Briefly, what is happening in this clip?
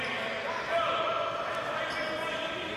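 Basketball bouncing on a hardwood gym floor, mixed with players' shouts and spectator voices, echoing in a large gym.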